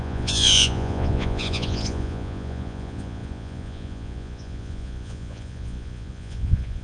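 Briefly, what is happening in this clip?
European starlings squabbling over food.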